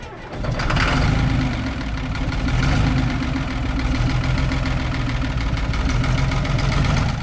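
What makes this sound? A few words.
engine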